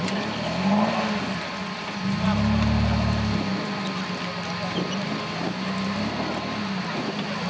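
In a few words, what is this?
engine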